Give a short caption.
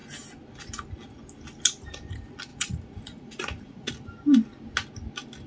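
Close-miked mouth sounds of a person eating by hand: soft chewing with many small wet clicks and lip smacks. Three short hummed "mm" sounds, each falling in pitch, break in.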